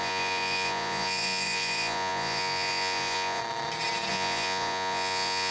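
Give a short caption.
Wood lathe switched on and running with a steady motor whine while a hand turning tool cuts a zebrano (zebra wood) pen blank.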